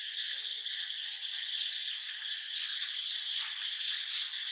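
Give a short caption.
Steady chorus of forest insects, a continuous high-pitched buzz that holds level throughout.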